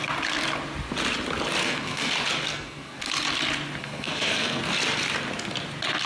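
Plastic toy building blocks being rummaged in a box and fitted together: irregular clattering and rustling with a few sharper clacks.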